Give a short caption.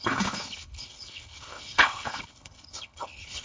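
Domestic chicken clucking, with scattered small clicks of a knife cutting over a metal pot.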